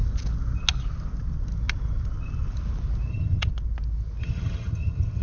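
Wood cooking fire crackling with scattered sharp pops, a louder cluster of pops near the end, over a low steady rumble. Faint short high chirps recur throughout.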